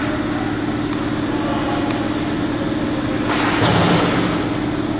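Ice hockey play in an indoor rink: a steady low hum with a couple of light clicks, then a louder scraping rush and a thud about three and a half seconds in, as players come together along the boards.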